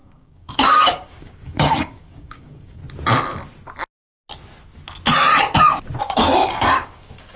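A man coughing and gagging in a run of harsh, strained bursts, the thickest cluster coming in the second half. The sound cuts out completely for a moment midway.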